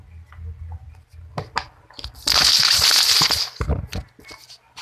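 Phone being handled, with fingers rubbing over its microphone: a loud, harsh crinkly scraping for about a second and a half midway, with scattered clicks and taps of handling before and after.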